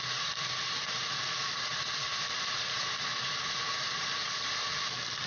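Chopped onions frying in hot oil in a stainless steel pot: a steady sizzle.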